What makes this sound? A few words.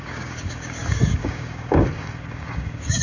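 goat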